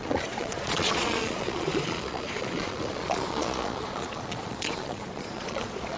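Water lapping and sloshing at the shoreline, with a few sharp clicks and knocks, the loudest about a second in.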